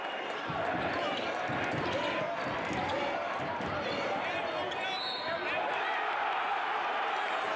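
A basketball dribbled on a hardwood court, bouncing repeatedly from about half a second in, over arena crowd noise and voices.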